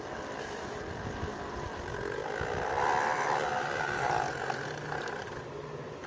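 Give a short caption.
Small DC motor of a homemade mini water pump running steadily, its propeller churning water out through the pipe.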